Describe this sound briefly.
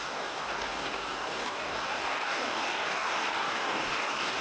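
Hornby OO-gauge model steam locomotive and three coaches running along model track.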